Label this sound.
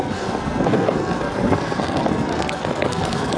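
wind noise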